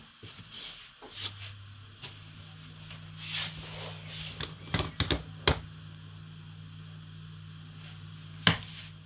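Kitchen handling noises: light clicks and rustles, and a steady low hum that comes on about a second in. Near the end comes one sharp tap of an egg knocked against the rim of a plastic mixing bowl.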